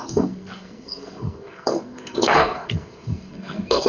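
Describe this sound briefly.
Scattered light clicks and taps of nail-art tools and small product bottles being picked up and set down on a work table, at an irregular pace.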